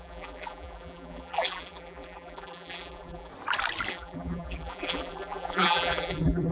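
Footsteps and rustling on a grassy, leaf-strewn lakeshore bank: about half a dozen irregular scuffs and thumps, the loudest about six seconds in.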